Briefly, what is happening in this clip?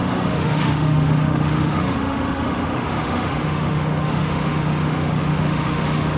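A motor vehicle's engine running steadily, a low, even hum with road and air noise over it.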